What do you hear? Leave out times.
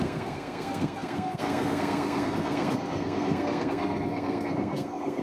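Small wooden river boat's engine running steadily, a dense mechanical drone with a rattling chug.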